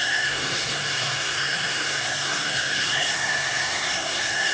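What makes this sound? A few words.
hand mixer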